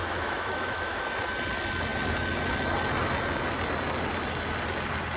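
ATV (quad) engine running steadily, a little louder from about one and a half seconds in.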